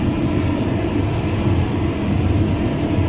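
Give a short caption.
Manroland 700 sheetfed offset printing press running with a steady mechanical drone.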